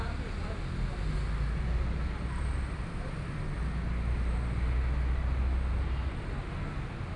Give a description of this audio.
Walking on the road （ZhongShan N.Rd.）from Jinzhou St to Nanjing E. Rd., Traffic Sound, Binaural recordings, Zoom H4n + Soundman OKM II